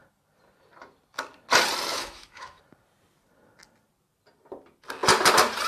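Cordless DeWalt impact driver loosening star bolts on a Ford Bronco's steel front bumper, in two short runs of rapid hammering: one about two seconds in and a second starting near the end.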